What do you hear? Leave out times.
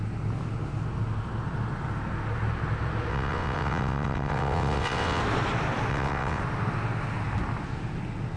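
A car's steady low road and engine rumble while driving.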